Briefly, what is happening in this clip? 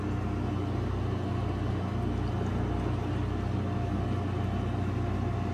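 Steady electric hum of running aquarium equipment, a filter and air pump motor, with a few faint clicks.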